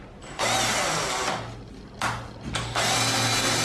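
Hand-held power drill with a twist bit boring into a plywood shelf board. It runs for about a second, gives two short trigger pulses, then drills steadily from about three seconds in.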